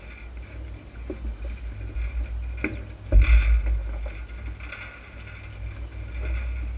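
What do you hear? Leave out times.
Wind buffeting the microphone over water washing along an Enterprise sailing dinghy's hull.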